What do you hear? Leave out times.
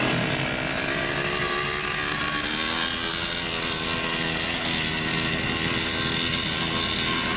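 Quad bike (ATV) engine running as the machine is ridden, its pitch rising and falling with the throttle, with voices calling out now and then.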